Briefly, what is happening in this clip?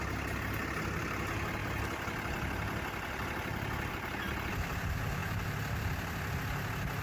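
Ram flatbed tow truck's engine idling.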